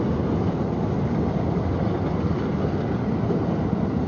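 Intermodal freight train of loaded container flat wagons rolling past close by: a steady, low rumble of wheels on rail.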